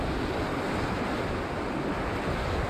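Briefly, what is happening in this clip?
Whitewater rapid rushing and splashing around a kayak, heard close up from the boat. Wind buffets the microphone in uneven low gusts.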